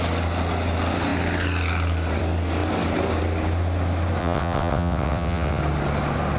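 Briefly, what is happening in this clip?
DAF 95 ATI 430 truck's straight-piped diesel engine running loudly under load as the truck drives up.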